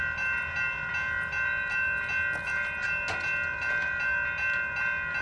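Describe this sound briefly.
Railroad crossing bells, a mix of General Signals Type 3, NEG and Western Cullen Hayes bells, ringing steadily in rapid strokes over a low rumble. The crossing signal is clearing: the bells keep ringing while the gates rise.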